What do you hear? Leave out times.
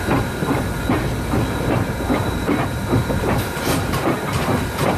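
Southern Railway 2-8-0 Consolidation #630 steam locomotive working under way.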